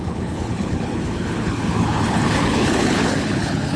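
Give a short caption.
Tractor diesel engines.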